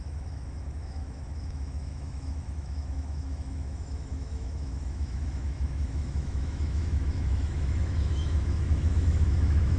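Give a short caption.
Canadian Pacific diesel-electric freight locomotives approaching and drawing level, a low engine rumble that grows steadily louder.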